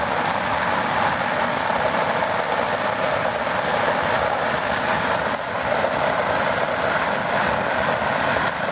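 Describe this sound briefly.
Ground fireworks (fountains and set pieces) burning together, giving a loud, steady rushing hiss with a fine crackle running through it.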